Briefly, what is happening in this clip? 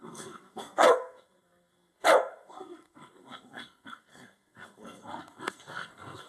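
Dogs playing rough: two sharp barks early.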